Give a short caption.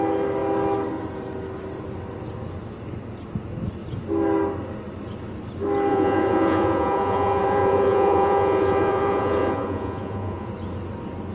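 Freight locomotive air horn sounding a chord of several notes.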